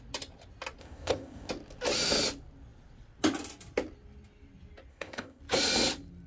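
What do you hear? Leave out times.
Power screwdriver backing screws out of a printer's sheet-metal frame: three short whirs, one per screw, with small metallic clicks and taps between them.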